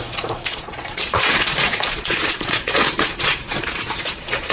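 Foil wrapper of a Topps baseball card pack crinkling and crackling as it is handled and torn open, with irregular crackles, the loudest about one and a half seconds in.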